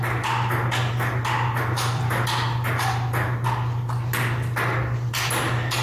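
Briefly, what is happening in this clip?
Table tennis ball in a rally, struck by bats and bouncing on the table.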